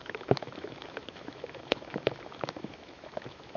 Urbanização Vila de Alva, Cantanhede, Portugal - Rain falling on a dead tree trunk
Sound of rain falling on a dead tree trunk captured with a contact microphone.
Cantanhede, Coimbra, Portugal, 22 April 2022